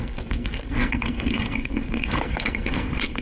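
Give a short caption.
Close-miked bites and chewing of soft, chewy Korean rice cake (tteok), with many small mouth clicks throughout.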